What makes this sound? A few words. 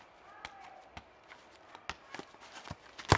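knocks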